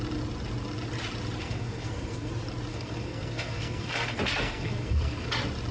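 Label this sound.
door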